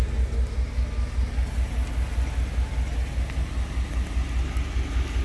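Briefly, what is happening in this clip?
Fuel-injected 350 (5.7 L) V8 of a 1968 Chevrolet C10 pickup idling: a steady low rumble with an even pulse.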